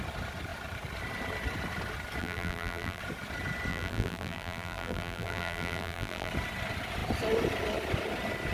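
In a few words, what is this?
forklift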